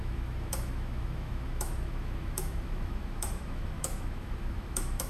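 Relays on an Arduino-driven 4-channel relay module clicking as they switch, about seven sharp clicks roughly a second apart, the last two close together, over a low steady hum.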